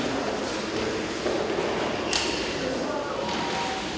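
Room tone of a large, echoing gallery hall: faint, indistinct voices murmuring in the background, with a few short clicks or footsteps on the hard floor, the sharpest a little after two seconds in.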